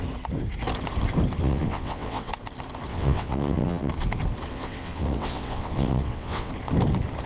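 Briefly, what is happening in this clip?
Mountain bike riding down a dirt singletrack, heard from the rider's camera: tyres rolling over dirt and bumps, with the bike rattling and clattering in an uneven rhythm.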